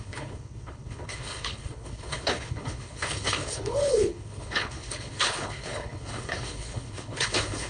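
Soft paper rustling and light taps of cards and envelopes being handled, with a few sharper taps. About four seconds in comes one short squeak that rises and then falls.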